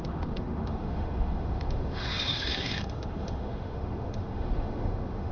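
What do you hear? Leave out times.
Spinning reel working against a hooked bass on a bent rod.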